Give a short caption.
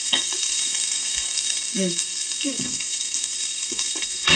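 Thin-sliced steak sizzling on an electric tabletop grill, a steady high hiss, with small clicks of tongs as the pieces are turned.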